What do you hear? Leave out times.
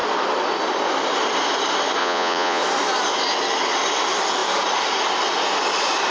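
Loud, steady noise of a New York City subway train at a station platform: a continuous rushing rumble with no breaks.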